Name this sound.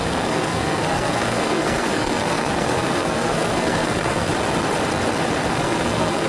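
rain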